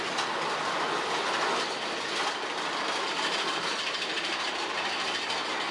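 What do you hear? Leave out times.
Mine-train roller coaster running along its track, heard from on board: a loud, steady rumble of wheels on rail with occasional clacks.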